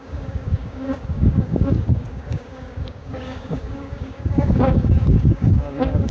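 Honey bees buzzing around an opened hive: a steady hum with single bees passing close by. From about four and a half seconds in, a louder low rumbling noise joins it.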